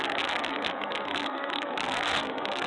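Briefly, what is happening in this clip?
Running sound inside an E231-series electric train's motor car: a steady rumble of wheels on rail with a traction-motor whine whose pitch slowly rises as the train picks up speed.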